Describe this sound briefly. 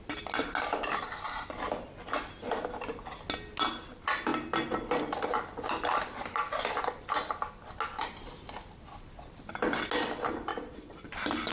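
Metal e-bike chainrings clinking and scraping as they are fitted by hand onto the crank spider: irregular small metallic knocks and rattles.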